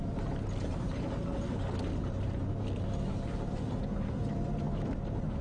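A four-wheel drive's engine running at a steady pitch, heard from inside the cab, with a few knocks and rattles as it crawls over a rough dirt track.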